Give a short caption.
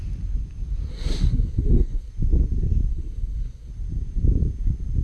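Wind buffeting the microphone in a gusting low rumble, with faint, indistinct voices in the distance and a couple of brief sharp sounds.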